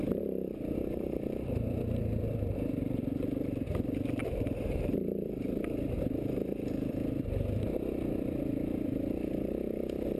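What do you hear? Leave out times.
Enduro dirt bike's single-cylinder engine running along a trail, its note rising and easing with the throttle. There are occasional clattering knocks from the bike over rough ground.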